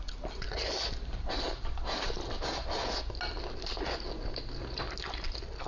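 Close-miked eating sounds: wet chewing and lip smacks over a mouthful of braised pork belly and rice, with bamboo chopsticks clicking and scraping against the plate as she picks up more. Irregular small clicks and smacks throughout.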